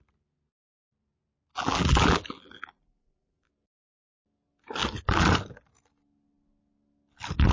Sound effects > Natural elements and explosions
sounds of rock movements from a plant tray. emulating someone scraping on the ground, dragging objects or rock falling sounds.